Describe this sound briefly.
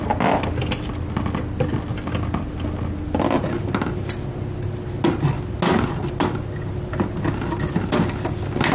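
Small steel hardware (hex nuts, square plate washers and threaded rods) clinking and clicking sharply at irregular intervals, with lighter rattling between, as nuts are fitted and screwed on by hand.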